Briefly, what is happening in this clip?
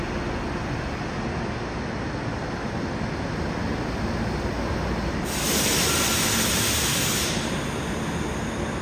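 Tokyo Metro Namboku Line subway train standing at the platform, its equipment running with a steady hum and rush.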